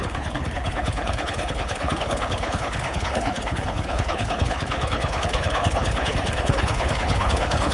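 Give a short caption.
Diesel engine of a công nông, a Vietnamese homemade farm truck, running steadily with a fast, even knocking beat while the loaded truck sits bogged in soft ground.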